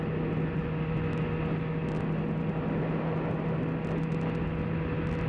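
Yamaha XJ6's 600 cc inline-four engine running at a steady cruise, its note holding level throughout, with wind rushing over the microphone.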